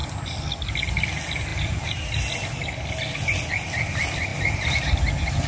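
Rural outdoor ambience: a run of quick, high chirps from small wildlife, several a second, over a steady low rumble.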